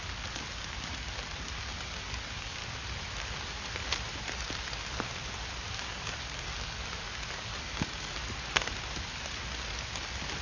Rain while sheltering under oak and birch trees, Akazienstraße, Mühlenbecker Land, Germany - Sheltering under oak and birch trees as the rain sets in
My cycle ride cut short by the weather; rain and wind on oak and birch leaves